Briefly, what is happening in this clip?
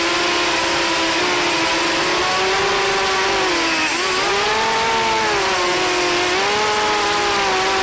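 FPV racing quadcopter's brushless motors and propellers whining, the pitch rising and dipping again and again as the throttle changes.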